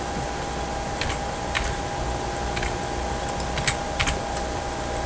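A handful of faint, irregularly spaced clicks from a computer mouse and keyboard being used at a desk, over a steady background hum.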